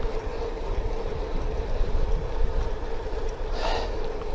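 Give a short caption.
Wind rumbling on the microphone of a camera riding along on a moving bicycle, over the steady rolling noise of the ride on an asphalt road.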